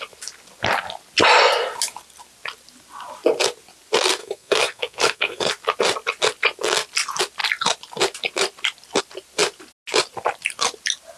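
Close-miked chewing of a mouthful of ramen noodles with the mouth closed: a quick run of small wet clicks, about four a second, that thickens from about three seconds in, with a short rushing noise about a second in.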